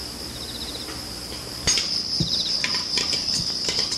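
Steady high-pitched insect buzz with short, quick chirping trills about half a second in and again around two and a half seconds. A sharp click comes near two seconds, after which the background grows louder.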